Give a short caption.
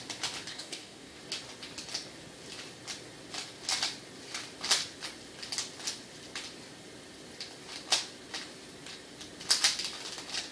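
3x3 Rubik's cube being turned fast by hand.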